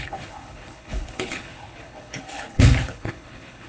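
Plastic water bottle, partly filled, thrown in a bottle flip and landing with one loud thud on the carpeted floor about three seconds in, after a couple of softer knocks.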